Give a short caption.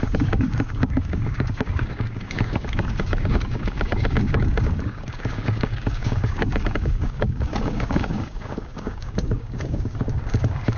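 Mountain bike riding over a rough, loose trail: a constant clatter of the tyres, frame and drivetrain knocking over stones and roots, under a heavy rumble of wind buffeting the helmet camera.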